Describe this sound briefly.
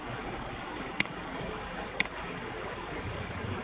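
Computer mouse clicking: seven sharp clicks.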